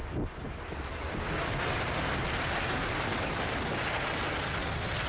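Boeing 747-8F freighter's four GEnx-2B jet engines just after touchdown. Their noise swells about a second in to a loud, steady jet rush as the aircraft rolls out on the runway.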